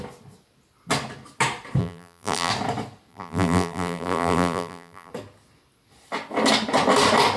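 Handling noise: hands pressing and fitting a flexible foil duct on a wooden box lid, giving three irregular spells of rustling with quick clicks, the last the loudest.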